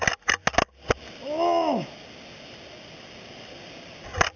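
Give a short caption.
Ice-axe picks knocking and scraping on rock during dry tooling, with metal clinks of the gear, in irregular sharp clicks that come in clusters.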